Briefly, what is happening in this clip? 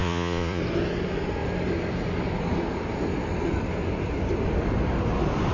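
Steady wind rumble on an action camera's microphone while cycling, mixed with road traffic noise.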